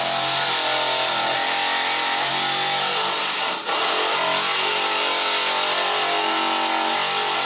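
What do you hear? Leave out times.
Compact cordless one-handed reciprocating saw (DeWalt) running steadily as it cuts through screw-studded 2x4 lumber.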